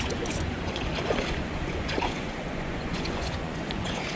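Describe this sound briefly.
Steady rush of shallow creek water, with a few small splashes from a hooked smallmouth bass thrashing at the surface.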